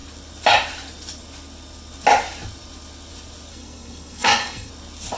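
Knife slicing through a smoked beef rib and striking the cutting board: three sharp knocks spaced about one and a half to two seconds apart, with a couple of fainter taps between them.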